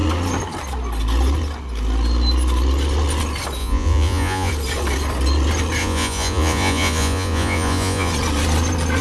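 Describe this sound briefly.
CAT D6R XL crawler bulldozer's diesel engine running under working load.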